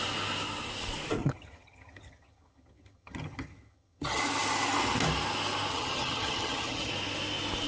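Washing machine filling with water, a steady rushing hiss of water pouring through the detergent drawer. It stops abruptly about one and a half seconds in and starts again about four seconds in, with a sharp click at each of those points.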